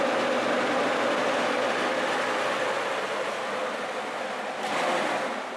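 Restore 6000 hydroxyl generator's fan running on high: a loud, steady rush of air with a hum, fading gradually over the last few seconds, with a brief swell about four and a half seconds in.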